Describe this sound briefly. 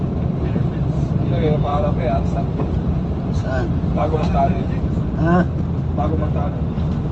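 Engine and road noise of a moving vehicle heard from inside the cabin.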